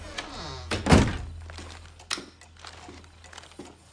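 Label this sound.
thump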